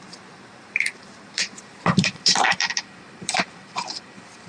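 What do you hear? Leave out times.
A scatter of light, irregular clicks and taps.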